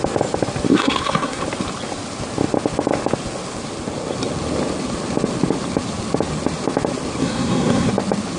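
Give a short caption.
River water lapping and gurgling right at the microphone, with irregular sharp clicks and taps, some in quick clusters.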